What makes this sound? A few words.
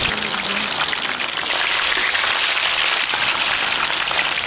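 sizzling food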